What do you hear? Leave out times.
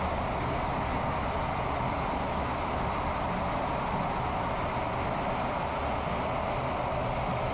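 Singapore MRT train (Thomson–East Coast Line) running at steady speed through an underground tunnel, heard inside the car by the doors: an even rushing noise over a low rumble.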